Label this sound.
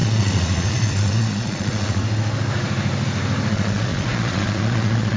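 freight train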